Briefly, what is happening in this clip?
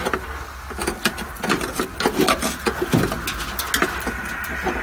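Gloved hands rummaging behind a truck's heater box: irregular light clicks, taps and rattles of metal parts and nest debris being handled, over a steady low hum.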